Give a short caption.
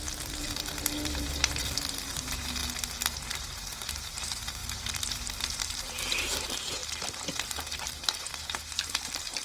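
Chicken yakitori skewers sizzling as they grill: a steady hiss with scattered small pops and crackles.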